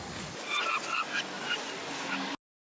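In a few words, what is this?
ambience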